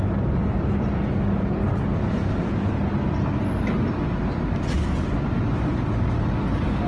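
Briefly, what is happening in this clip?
Fresh-air intake fans in a condenser enclosure coasting down: a steady low whir and rumble.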